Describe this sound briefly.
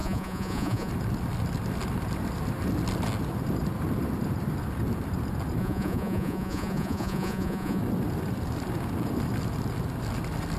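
Steady wind buffeting and rolling road rumble picked up by a handlebar-mounted action camera on a moving bicycle, with wet tyre noise from the rain-soaked path.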